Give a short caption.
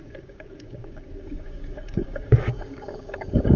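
Underwater sound picked up by a camera in a housing.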